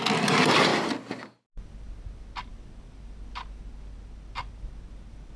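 Curtains swept open along their rail in one swish about a second and a half long, then a clock ticking about once a second over a low steady hum.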